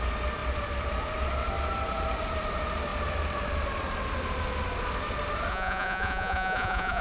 Washington DC, 11th St NW, In front of Hotel Harrington
USA, Virginia, Washington DC, Flute, Door, Road traffic, Binaural
16 November 2011, 20:35